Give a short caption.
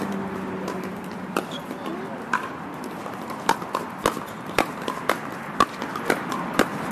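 Pickleball paddles hitting the hollow plastic ball: sharp pocks scattered across the courts.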